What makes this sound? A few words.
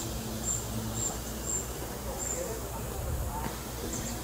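animal chirps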